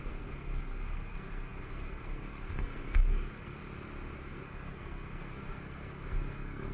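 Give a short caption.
Kawasaki KLR 650's single-cylinder four-stroke engine running on the move, its note rising and falling with the throttle, under a steady low rumble.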